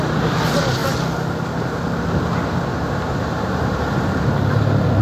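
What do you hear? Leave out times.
Motorbike engine running steadily at cruising speed, heard from the rider's seat under a haze of road and wind noise.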